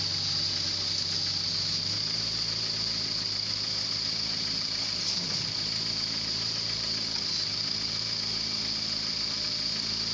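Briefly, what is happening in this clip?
Case mini excavator's engine running steadily, with a constant high whine over it, while the machine is worked into position on a flatbed truck.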